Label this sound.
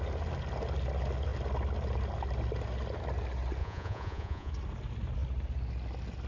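water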